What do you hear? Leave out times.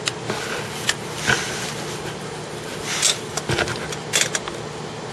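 A low steady hum with scattered sharp clicks and knocks.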